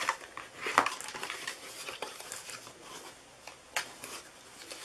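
Bone folder rubbing along the folds of cardstock to sharpen the creases: soft scraping and paper rustling, with a few sharp clicks, the clearest about a second in and about four seconds in.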